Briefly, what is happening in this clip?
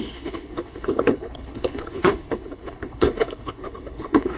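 Hands working a Spektrum Firma 4068 1900 kV brushless motor loose from its mount inside an RC boat hull: scattered clicks, knocks and light scrapes as the motor, its wires and cooling lines are handled.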